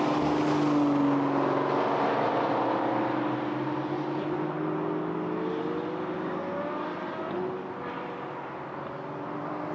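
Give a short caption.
Car engines accelerating and passing, their notes rising and falling in pitch, in two waves.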